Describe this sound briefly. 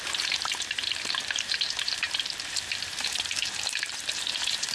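Battered pork pieces deep-frying in hot oil in a wok.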